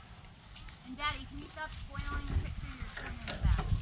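Insects chirping in a steady chorus: a high, even buzz with short, regular chirps about three a second, typical of crickets.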